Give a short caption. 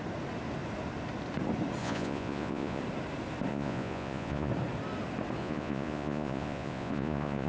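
Wind buffeting the camcorder's microphone in a steady rumble.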